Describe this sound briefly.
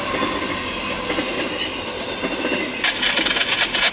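Double-stack intermodal freight train passing a grade crossing at speed: a steady rumble of wheels clacking over the rail joints.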